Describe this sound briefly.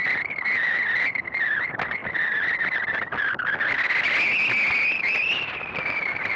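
A motor yacht's engines running under way, with a loud, high whine that sets in suddenly and wavers up and down in pitch as the boat manoeuvres, over a rushing noise.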